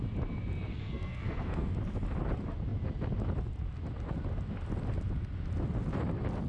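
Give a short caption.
Wind buffeting a motorcycle-mounted camera's microphone over the steady noise of city traffic, with vehicle horns tooting several times.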